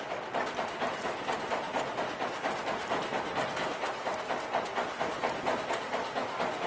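Orca Rubicon spinning reel cranked fast on the retrieve, its gears and rotor giving an even clicking whir of about three to four pulses a second.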